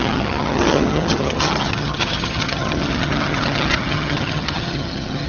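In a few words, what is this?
surf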